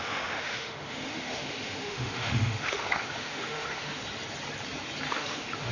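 Water poured from a bowl into a pan of simmering rendang spice sauce, splashing and gurgling into the liquid.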